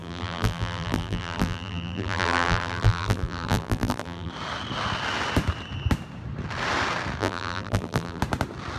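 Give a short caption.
Fireworks display: aerial shells bursting in a rapid run of sharp bangs and crackles.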